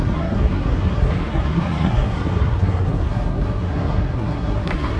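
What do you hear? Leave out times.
City street ambience: a steady low rumble of traffic.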